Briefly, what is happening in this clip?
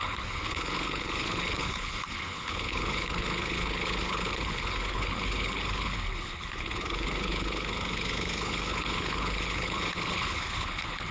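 Racing kart engine running hard around a wet track, its pitch climbing along the straights and falling away when the throttle is lifted for corners. Over it comes a steady hiss of wind and water spray, with scattered sharp clicks.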